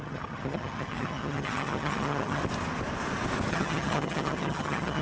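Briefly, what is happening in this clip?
Freight train of boxcars rolling steadily past, a continuous rumble of steel wheels on the rails.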